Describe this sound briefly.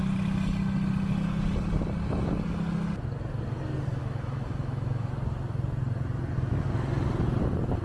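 Motorbike engines running as laden riders move along a street, a steady low engine hum over road noise.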